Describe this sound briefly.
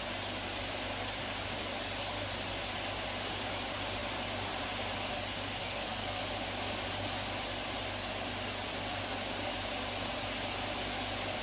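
Industrial vacuum drawing catalyst pellets up a catalyst removal robot's suction hose: a steady rushing noise over a low machine hum.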